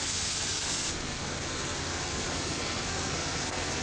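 High-pressure water jet hissing as it washes drilling mud off the steel drill pipe, cut off abruptly about a second in. Under it the drilling site's machinery runs with a steady low hum.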